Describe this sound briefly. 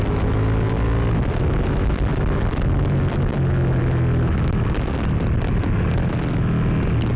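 Motorcycle engine running at riding speed, its revs rising and falling with gear changes, under heavy wind rush on the microphone.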